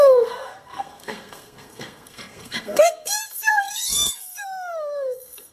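A dog whining in long, high, drawn-out cries: one sliding down and fading just after the start, and another about two and a half seconds in that rises, wavers and slides down over about two seconds.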